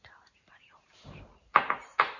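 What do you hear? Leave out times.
A woman's soft whispering or murmuring.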